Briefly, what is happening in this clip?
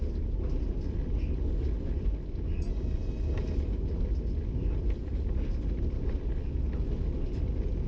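EP20 electric locomotive running at speed, heard inside the driver's cab: a steady low rumble with a few faint clicks.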